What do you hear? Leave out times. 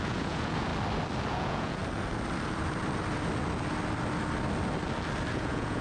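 Kawasaki Ninja ZX-10R's inline-four engine running on the move under heavy wind rush on the microphone.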